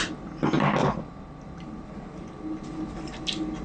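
A knife cutting a piece from a ripe tomato and the fruit being handled and tasted: two short scrapes and knocks in the first second, then quiet with a few faint clicks near the end over a faint steady hum.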